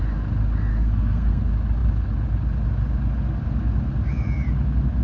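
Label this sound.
jet aircraft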